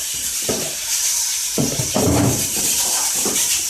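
Pieces of raw pork leg tipped into a saucepan of hot olive oil and seasoning, starting to sizzle, with the hiss growing from about a second in. Scrapes and knocks of the meat and utensil against the pan come through it.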